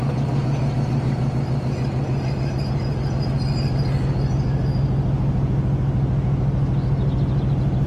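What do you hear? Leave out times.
Diesel locomotive engines running with a steady deep drone.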